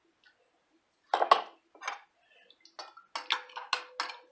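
Spoon clinking against a glass bowl of chicken broth as bouillon base is stirred in: a couple of separate knocks, then from about three seconds in a steady run of clinks, about three to four a second.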